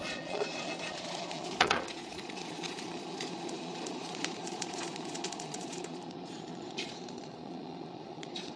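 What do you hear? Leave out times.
Diced potatoes sizzling and crackling in a nonstick frying pan over a propane camp stove, with the burner's steady roar underneath.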